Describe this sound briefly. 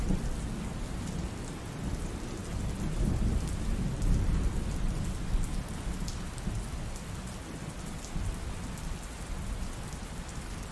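Steady rain with a continuous low rumble of thunder.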